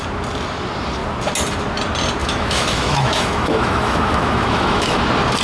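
Handling noise from a metal bee smoker being picked up and handled: a few scattered sharp clicks and knocks over a steady hiss that grows louder toward the end.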